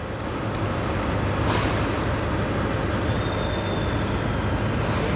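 Steady mechanical rumble with a low hum, and faint brushing noises over it.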